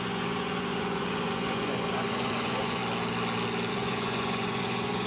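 Oliver 1655 tractor's engine running steadily under load, holding an even pitch as it pulls a weight-transfer sled at slow, governed speed.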